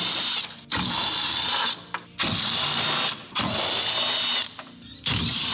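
Cordless impact tool hammering on the rear shock absorber mounting nuts and bolts. It runs in short bursts of about a second each, five in all, with brief pauses between them.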